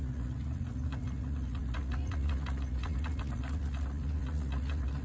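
Engine of an open safari game-drive vehicle running steadily, with a low hum, heard from inside the vehicle. Many short rattles and clicks come through over it.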